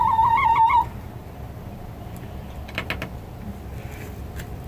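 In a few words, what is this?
chicken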